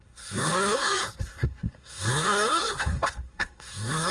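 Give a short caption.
Sleeping pets snoring: two soft, breathy snores.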